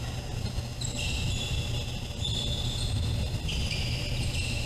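Basketball shoes squeaking on a gym's hardwood court: several high-pitched squeaks about a second in, two and a half seconds in and near four seconds in, over the low rumble of gym noise.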